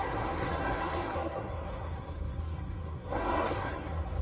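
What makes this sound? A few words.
train horn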